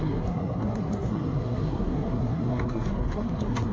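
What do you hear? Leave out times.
Steady in-flight cabin noise of an Airbus A350 airliner: an even, low rush of airflow and engine noise at cruise. Scattered short clicks sound over it.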